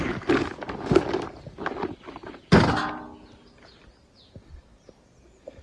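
Scattered knocks and rustling, then one loud thunk about two and a half seconds in that rings briefly and fades.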